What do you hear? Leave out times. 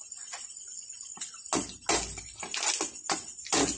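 Table knife sawing through the crisp skin of roast pork (lechon) on a plate.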